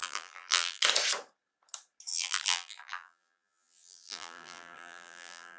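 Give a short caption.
Thin protective plastic film being peeled off the back of a smartphone, crackling and crinkling in a string of short, irregular bursts.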